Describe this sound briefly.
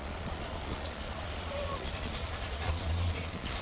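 A car engine running with a steady, deep low rumble that eases briefly a couple of times.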